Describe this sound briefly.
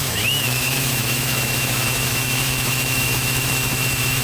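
Quadcopter drone's electric motors and propellers humming steadily with a high whine, heard from the camera on the drone itself.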